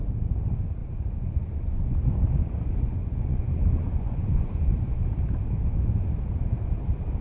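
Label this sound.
wind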